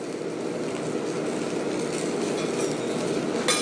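Steady background noise of an okonomiyaki shop kitchen at the griddle, with a brief sharp clatter near the end.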